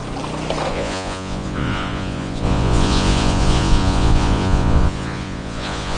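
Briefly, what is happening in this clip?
Sea waves washing and splashing against jetty rocks, with gusts of wind buffeting the microphone and a steady low hum underneath.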